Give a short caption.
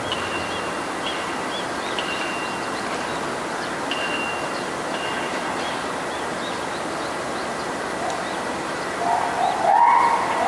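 Birds calling over a steady background hiss.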